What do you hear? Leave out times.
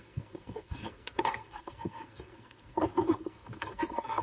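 Irregular small clicks, taps and scrapes of hands handling the carburettor and plastic housing of a Stihl BG86 leaf blower.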